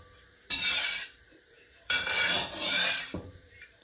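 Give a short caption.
Metal slotted spoon scraping and stirring around the inside of a stainless steel karahi holding hot oil, in about five separate bursts of strokes with short pauses between them.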